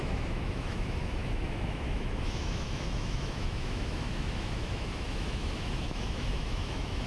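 Loud, steady rush of floodwater released through open dam gates, churning white water pouring over the spillway.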